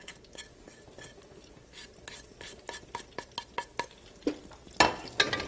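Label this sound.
wooden spoon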